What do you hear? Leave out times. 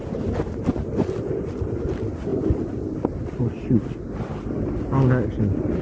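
Wind buffeting a phone microphone worn by a rider on a moving mountain bike, with a few sharp knocks and rattles from the bike as it rolls over the sidewalk and its drain grates.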